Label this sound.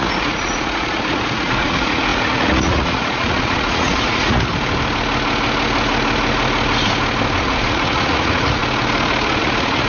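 garbage truck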